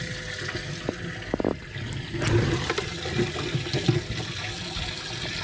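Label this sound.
livewell water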